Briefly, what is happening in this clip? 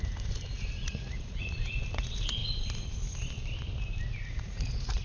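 Wood campfire crackling, with irregular sharp pops under a frying pan of eggs, and short thin high whistles at several points. A steady low rumble, like wind on the microphone, runs underneath.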